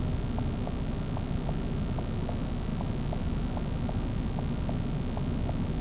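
A steady low rumble with a light, regular ticking about three times a second, alternating slightly in pitch, like a vehicle's hazard-flasher relay clicking over an idling engine.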